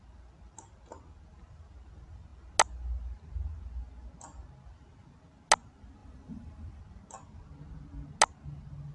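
Computer mouse button clicking: about seven scattered single clicks, three of them louder and spaced roughly three seconds apart.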